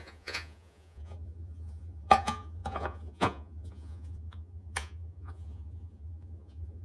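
Hard plastic knocks and clatter as lids are pressed onto the glass jars and the clear plastic cover is set onto a Severin yogurt maker. The sharpest knocks come between about one and a half and three seconds in. A single click about four and a half seconds in is the maker's rocker switch being turned on.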